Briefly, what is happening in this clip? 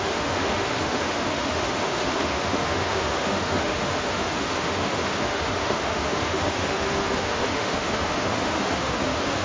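Small waterfall splashing steadily into a shallow pool, an even rushing of falling water.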